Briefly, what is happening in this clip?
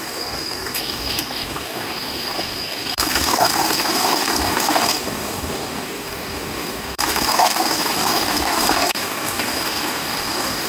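Stream water running steadily, with a thin high insect whine that comes and goes.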